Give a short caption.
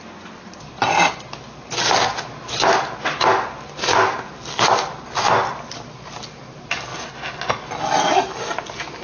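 Chef's knife chopping garlic and slicing onion on a plastic cutting board.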